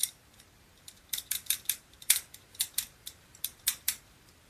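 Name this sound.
clicks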